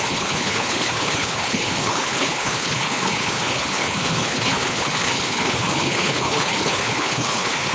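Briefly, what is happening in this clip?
Heavy rain pouring down on a paved street, walls and roofs: a dense, steady hiss.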